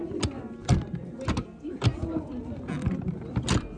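A run of sharp knocks and clicks, about six in four seconds, from small items being handled and set down on a vendor's table, over a background of crowd chatter.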